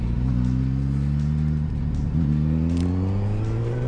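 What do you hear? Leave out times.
Motorcycle engine heard from the bike on the move, over wind and road noise.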